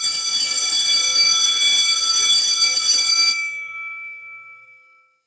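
Electric school bell ringing steadily for about four seconds, then cut off and ringing out over about a second.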